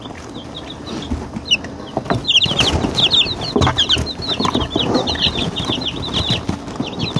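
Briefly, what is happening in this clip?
A brood of week-to-ten-day-old chicks peeping.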